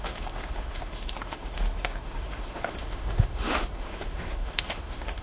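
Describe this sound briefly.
Dog licking peanut butter off a sealed plastic zip-lock bag: a run of small wet licks and smacks against the plastic.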